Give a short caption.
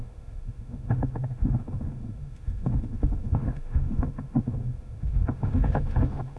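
Wind rumbling and buffeting on the camera microphone over water lapping at a plastic kayak's hull, with frequent small irregular knocks.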